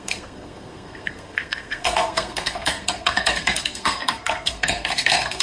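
Utensil clinking against a dish or bowl: one sharp clink at the start, then a quick run of ringing clinks for a few seconds that stops abruptly, as when stirring or beating something in a bowl.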